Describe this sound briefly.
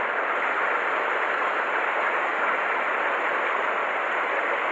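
Mountain stream rushing over rocks: a steady, unbroken rush of water.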